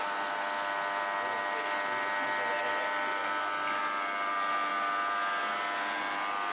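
Induction bearing heater humming steadily as it heats a deep groove ball bearing on its yoke: an even electrical buzz made of several steady pitches.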